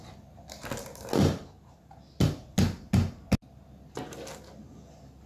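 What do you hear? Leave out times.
Metal cake tray turned upside down onto butter paper and tapped on its back to release the set coconut burfi.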